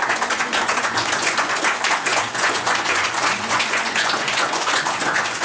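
A room of people applauding: many hands clapping at once, starting suddenly and going on steadily.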